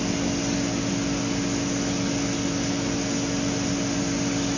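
Steady mechanical hum with a constant low tone over even background noise, unchanging throughout.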